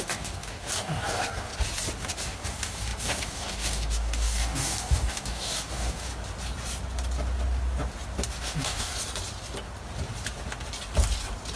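Hands rubbing and pressing foam insulation liner onto a van's roof panel, a soft scratchy rustle with scattered small ticks. A low rumble runs for a few seconds midway, and there are two sharp knocks, one near the middle and one near the end.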